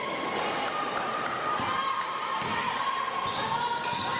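A basketball being dribbled on a hardwood court during play: several sharp bounces over a steady din of voices in the sports hall.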